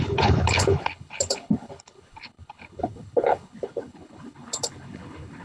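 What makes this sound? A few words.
clicks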